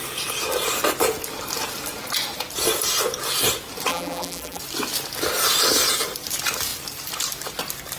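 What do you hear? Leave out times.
Close-miked eating sounds: biting, sucking and chewing braised cow hoof held in plastic-gloved hands, with wet tearing, gloves crinkling and light knocks on the tray.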